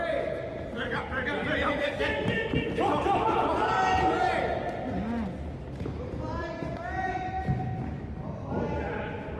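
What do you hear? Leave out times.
Players' voices calling and shouting across a large indoor sports hall, with scattered knocks and thuds from the ball and play.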